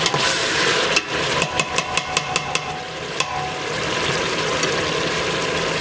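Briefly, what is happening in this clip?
Pieces of lamb with onion sizzling as they fry in a steel pot, stirred with a metal spoon that scrapes and clicks against the pot.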